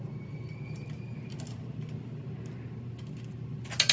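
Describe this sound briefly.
Scattered metallic clicks and clinks from a hand ratchet turning a thread tap through a bolt hole in an excavator thumb's pin retaining cap, cutting the hole out to 5/8-inch fine thread.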